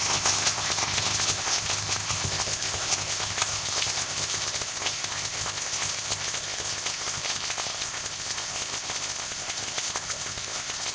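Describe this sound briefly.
Steady rain falling, an even unbroken hiss.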